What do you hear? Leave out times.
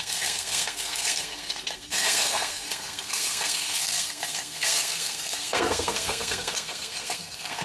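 Food frying in a pan with a steady sizzle, while a utensil stirs and scrapes it, giving many quick clicks and knocks against the pan.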